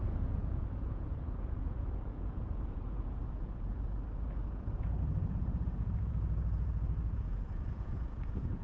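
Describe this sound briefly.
Street traffic: cars and motorbikes passing under a steady low rumble.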